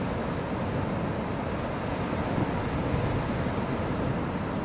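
Pacific Ocean surf washing and breaking against shoreline rocks: a steady rush of water that swells slightly about halfway through.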